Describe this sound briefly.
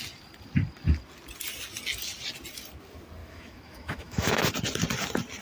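Dry reeds and grass rustling and crackling in scattered bursts as they are pushed through and trodden on.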